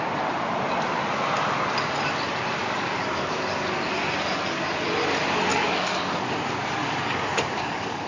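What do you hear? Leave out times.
Steady road traffic noise.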